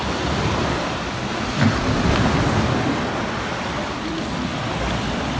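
Steady wash of sea waves on the shore, with one short thump about one and a half seconds in.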